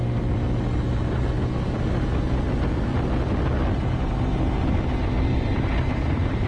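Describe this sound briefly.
Motorcycle engine running at a steady cruising speed, heard from the rider's seat, under a constant rush of wind and road noise.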